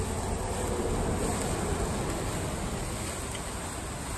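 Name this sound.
grill sizzling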